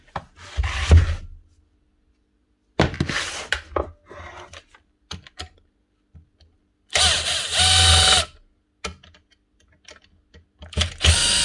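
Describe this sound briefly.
Cordless drill-driver spinning screws out of a power planer's metal housing in short spells.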